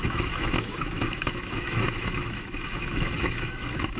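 Team Associated SC10 brushless short-course RC truck driving across grass, heard from a camera mounted on the truck: a steady rough rumble of the motor, drivetrain and tyres over the lawn that swells and dips as it goes.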